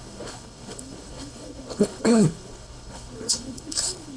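A person makes one short, loud throaty vocal sound with falling pitch about halfway through, between mouthfuls while eating. Near the end come a sharp mouth click and a brief crisp bite into a raw vegetable slice.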